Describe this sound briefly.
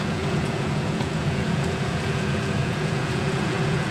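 Metal spatula stirring and tossing fried rice in a wok, over a steady hum.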